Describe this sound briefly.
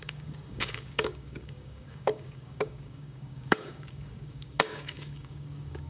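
Hand-forged axe made from a leaf spring chopping into wood on a log.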